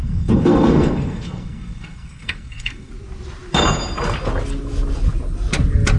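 Hand tools knocking and clinking on the exposed top of an excavator's diesel engine, with one sharp metallic clank about three and a half seconds in that rings briefly.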